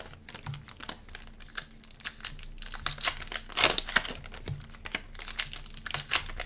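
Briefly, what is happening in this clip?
Cellophane wrappers of trading-card cello packs crinkling and tearing as packs are ripped open and handled, in a steady run of irregular sharp crackles.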